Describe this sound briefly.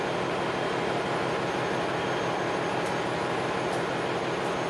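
Steady, loud machinery drone of a ship's engine room.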